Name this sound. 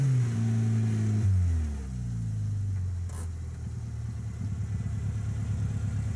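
car engine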